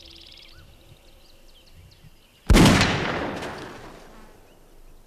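A single gunshot about two and a half seconds in, its echo dying away over a couple of seconds: a ranger putting down a lion sick with anthrax. Birds chirp faintly before the shot.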